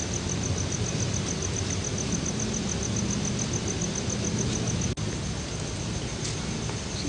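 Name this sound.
cricket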